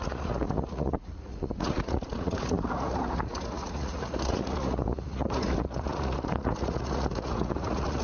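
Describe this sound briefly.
Wind buffeting a GoPro's microphone during a fast run down a dry dirt trail, with a constant rush of noise. Frequent knocks and rattles from the bike over roots and bumps run through it.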